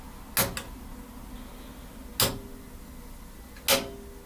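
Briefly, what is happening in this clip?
Four sharp clicks, spaced unevenly, the first one doubled, as the front-panel switches of a 1976 JVC JA-S31 stereo integrated amplifier are operated.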